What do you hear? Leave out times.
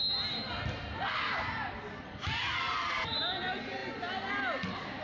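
Indoor volleyball rally: the ball struck and hitting the floor, sneakers squeaking on the hardwood court, and players and spectators calling out, all echoing in a large gymnasium.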